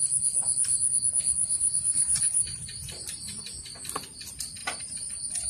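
An insect trilling, a high pulsed chirp at about eight beats a second that fades for a few seconds midway and comes back near the end. Light clicks of chopsticks on bowls and snail shells sound over it.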